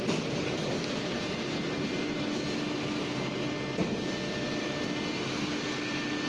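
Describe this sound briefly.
Automatic sheet-metal production line for drawer filing cabinets running: a steady machine hum with a constant whine from conveyor and press motors, and a few sharp metal knocks at irregular intervals.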